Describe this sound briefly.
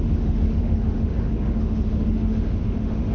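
Passenger ferry's engine running with a steady low rumble and drone, heard from on board.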